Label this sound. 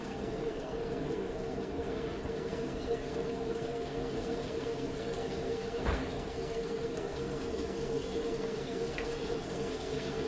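frying food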